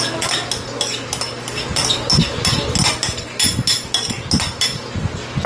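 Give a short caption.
A plate and a glass mixing bowl clinking and tapping against each other as grated celery is scraped off the plate into the bowl.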